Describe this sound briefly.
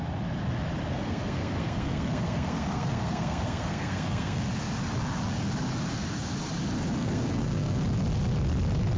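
F-16 fighter jet engine running on the runway with a high whine over a low rumble.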